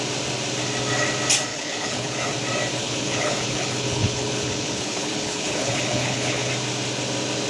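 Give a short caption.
Belt grinder running steadily while a knife handle is held against its abrasive belt and sanded, the grinding rising and falling slightly with each pass. One sharp click comes late on.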